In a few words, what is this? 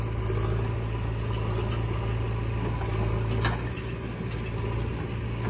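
backhoe loader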